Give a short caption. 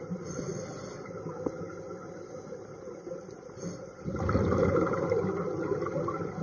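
Scuba regulator breathing heard underwater.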